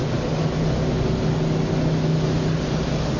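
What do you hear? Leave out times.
Cutlery-factory machinery running.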